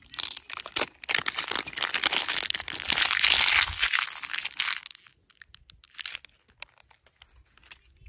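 Thin clear plastic wrapping crinkling and tearing as it is stripped off a plastic surprise egg, a dense crackle lasting about four and a half seconds. After it come a few light plastic clicks as the egg is handled.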